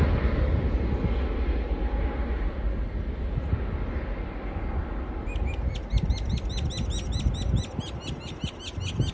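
Jet airliner's engines at takeoff power, a broad rushing noise that fades as the aircraft climbs away. About five and a half seconds in, a small bird sings a rapid series of sharp, falling high chirps for about four seconds, over gusty wind on the microphone.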